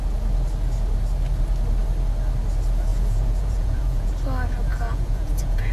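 Steady low rumble of a car idling, heard from inside its cabin, with a brief sung or spoken voice sound about four seconds in.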